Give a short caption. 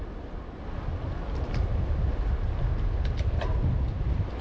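Wind rushing over the microphone of a moving bike, heard as a steady low rumble.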